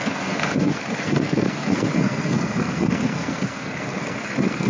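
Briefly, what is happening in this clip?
Vintage tractor engine running steadily.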